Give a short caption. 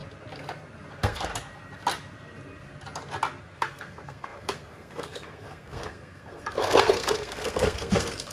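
Plastic toy tow truck and small toy car being handled: scattered light clicks and knocks of plastic parts.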